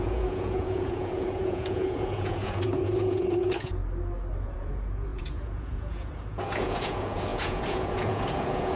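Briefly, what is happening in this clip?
Tubular motor of a motorized roller shutter humming steadily as it winds the shutter, with light clicks from the moving slats.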